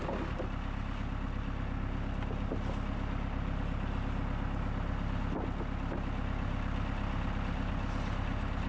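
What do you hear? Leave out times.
Three-cylinder Yanmar diesel engine of a C25R crawler dumper running steadily.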